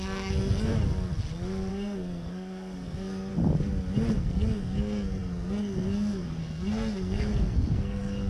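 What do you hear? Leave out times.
Pilot RC 60-inch Laser aerobatic RC plane's motor and propeller, its tone wavering up and down in pitch through the aerobatics, over heavy wind rumble on the microphone.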